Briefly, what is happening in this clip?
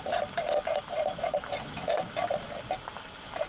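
Wooden spoon scraping and tapping inside an opened tin can to knock out the last canned peas.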